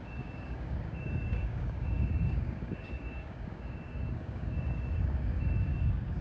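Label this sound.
backup alarm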